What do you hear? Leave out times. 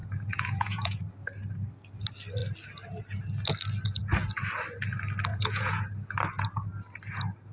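Dry dirt-and-cement clumps crushed and crumbled by hand in a plastic basket: irregular crunching and crackling with sharp snaps as lumps break.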